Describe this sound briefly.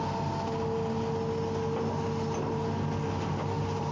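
Amphibious excavator's diesel engine running steadily under working load, with a constant whine over its drone and a few faint knocks as the bucket digs in mud and water.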